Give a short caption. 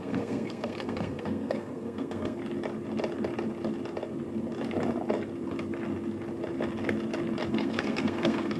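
Heavy rain falling, heard faintly as a dense patter of many small drop ticks, with a faint steady hum underneath.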